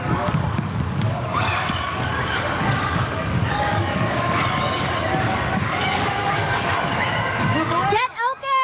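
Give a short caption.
A basketball game in a large gym: a ball bouncing on the hardwood floor amid spectators' and players' voices echoing in the hall.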